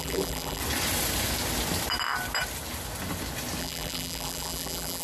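Fish frying in a pan with a little oil, a steady sizzle, with a couple of sharp metallic clinks about two seconds in.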